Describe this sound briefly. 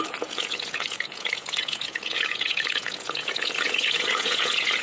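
Chicken kabiraji, a breaded chicken cutlet with a lacy coat of beaten egg, deep-frying in hot oil in a steel wok.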